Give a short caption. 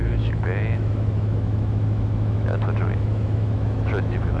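Robin DR400 light aircraft's piston engine and propeller droning steadily in the cockpit in flight, one even low hum with no change in power.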